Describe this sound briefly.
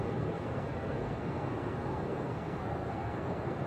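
Postojna Cave's electric tourist train running through the tunnels, heard from an open passenger car.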